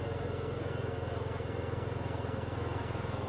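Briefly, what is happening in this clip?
ATV engine running steadily at low trail speed, its pitch rising and falling a little, while pulling a small trailer loaded with gravel.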